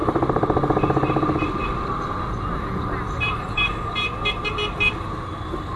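Motorcycle traffic heard from a moving motorcycle. A motorcycle engine runs with a rapid, even pulsing for the first two seconds, then a run of about seven short, high-pitched horn toots comes between about three and a half and five seconds in.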